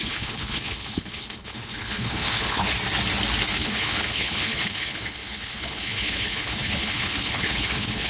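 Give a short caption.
Breadcrumbed fish fillets sizzling steadily in a frying pan.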